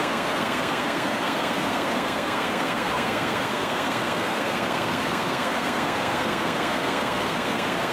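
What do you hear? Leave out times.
Fast mountain river rushing through a log jam: whitewater making a steady, even rush of noise with no letup.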